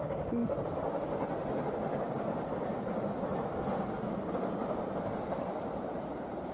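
Steam train running out of sight: a steady, even noise with no clear beat.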